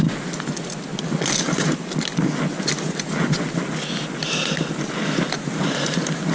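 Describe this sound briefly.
Steel body-grip trap being handled and set with gloved hands: scattered metal clinks and rattles, a few sharper clacks, and rustling of dry reeds and snow.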